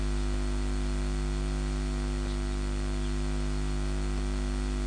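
Steady electrical mains hum with hiss from the sound system, with no voice over it.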